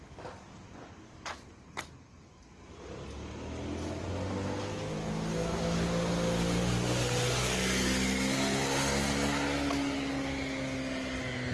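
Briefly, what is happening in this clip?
A motor vehicle approaches and passes.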